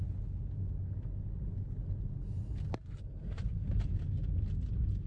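Steady low rumble of a car driving, heard from inside the cabin, on a partly unpaved road. There is a sharp knock about three seconds in, then scattered light clicks and rattles.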